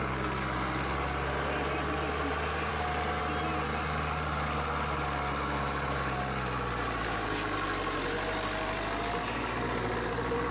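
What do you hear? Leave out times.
Zetor 7245 tractor's four-cylinder diesel engine running steadily.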